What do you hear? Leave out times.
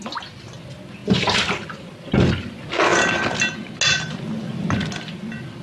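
Hands swishing and splashing water in a stainless steel bowl while washing seeds, with irregular splashes and a few sharp knocks of the bowl.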